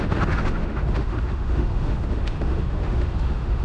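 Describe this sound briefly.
Wind rumbling on the microphone over the steady running noise of a moving vehicle, with scattered short clicks and knocks.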